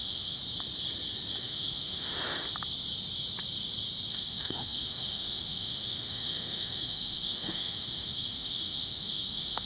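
Nocturnal insect chorus: a steady, unbroken high-pitched drone, with faint higher chirps repeating over it and a few soft clicks.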